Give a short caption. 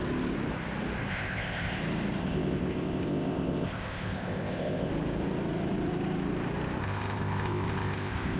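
Rimo rental kart's 13-horsepower engine at racing speed.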